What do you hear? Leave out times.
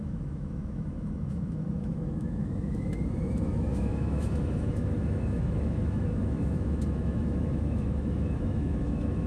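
Airbus A319's CFM56 turbofan engines heard from inside the cabin, spooling up to takeoff thrust.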